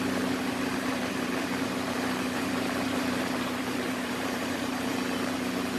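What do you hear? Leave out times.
Quicksilver ultralight's engine and propeller droning steadily in level flight, with rushing air over the open seat.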